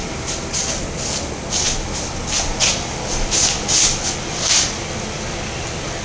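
Border collie puppies chewing raw chicken necks and drumsticks: a run of short, irregular crunching and smacking noises, loudest about four seconds in and again just before five.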